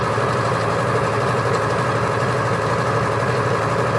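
Janome overlocker running steadily at sewing speed, stitching a narrow rolled hem along the edge of silk organza.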